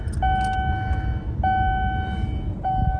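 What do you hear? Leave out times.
Oldsmobile Champ car cold-started at −23 °C after sitting a week.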